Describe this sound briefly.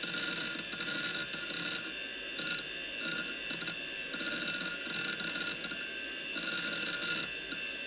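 Desktop hard drive spinning with a steady whine and irregular seek chatter as the computer shuts down.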